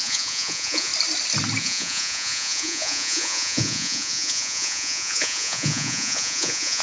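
Wooden paddle strokes in the water of the underground river, a dull splash about every two seconds, over a steady hiss of trickling and dripping water inside the cave.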